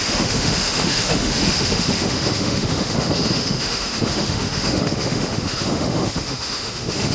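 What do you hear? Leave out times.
A passenger train running over jointed track on a curve, heard from an open coach window.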